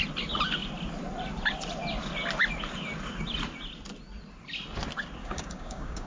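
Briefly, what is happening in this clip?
Garden birds at a bird table chirping and calling.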